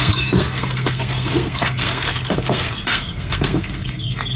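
Hard parts being handled and set down on a wooden table: two sharp clinks about half a second in, then a few lighter knocks and taps, over a steady low hum.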